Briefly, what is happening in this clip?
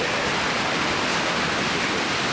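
Ocean surf washing up a cobble beach: a steady, unbroken wash of noise from the breaking waves.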